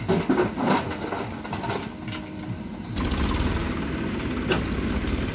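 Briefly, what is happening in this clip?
Diesel engines of a Mahindra SX backhoe loader and a Massey Ferguson tractor running while the backhoe digs and loads broken stone.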